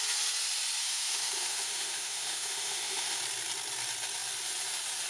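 Harbor Freight Portland 14-inch corded electric chainsaw running at full speed and cutting steadily through a branch of dead peach wood, a loud, even motor-and-chain noise that comes in abruptly at the start.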